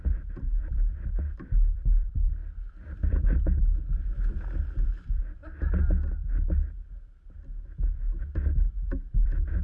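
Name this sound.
kayak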